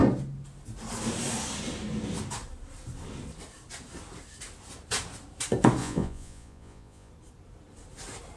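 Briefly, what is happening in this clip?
Pieces of pine being set in place on a wooden board jig: wood knocking on wood and sliding across it, with several sharp knocks and stretches of scraping in between.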